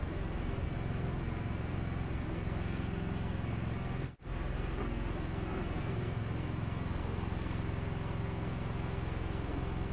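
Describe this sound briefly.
Small engine running steadily, a constant hum.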